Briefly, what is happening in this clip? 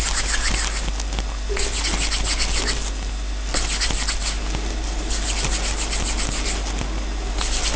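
Palms rubbing back and forth, rolling two overlapped, teased-out ends of wool yarn together to felt them into one strand (a felted join), with several short pauses.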